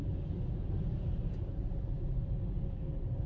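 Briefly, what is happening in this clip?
Road vehicle's engine running with a steady low hum.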